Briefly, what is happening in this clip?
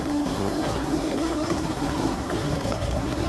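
A motor vehicle's engine running at road speed under heavy wind rush on the microphone.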